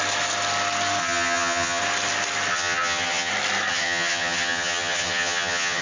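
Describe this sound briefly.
XL-10B rotary vial filling, stoppering and capping machine running: a steady mechanical hum and clatter.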